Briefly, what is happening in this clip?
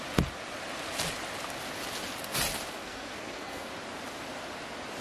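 Leaves and stems rustling and snapping as fodder plants are cut and pulled by hand.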